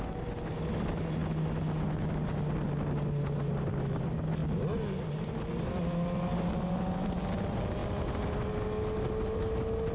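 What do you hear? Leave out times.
Motorcycle engines running at road speed under wind rush on the microphone.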